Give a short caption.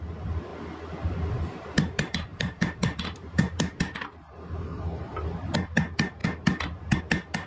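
Hand hammer striking a red-hot bloomery steel bar on an anvil: sharp metallic blows in quick runs of about eight to ten.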